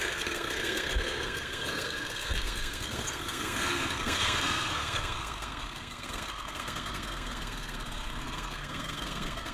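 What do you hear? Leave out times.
Dirt bike engine pulling away from a stop and running along at riding speed.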